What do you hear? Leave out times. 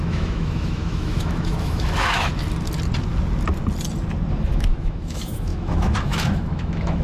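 Vehicle engine idling steadily.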